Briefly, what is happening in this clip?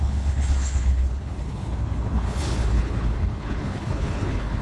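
Freight trains passing close by.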